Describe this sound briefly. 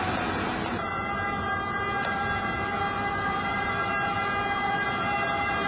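Emergency vehicle siren sounding over a background hiss.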